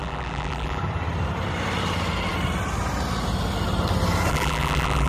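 Motorcycle engine running at low speed as the bike circles, getting louder as it passes close by about four to five seconds in.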